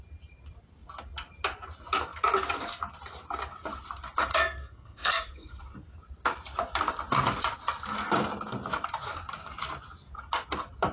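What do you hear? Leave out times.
Hands handling wires and cable connectors on a circuit board in a plastic home-theatre case: irregular small plastic clicks and taps, with stretches of rubbing and scraping between them.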